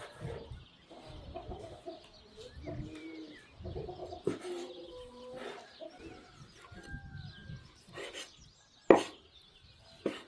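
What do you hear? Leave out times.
Chickens clucking, with scattered clicks and knocks.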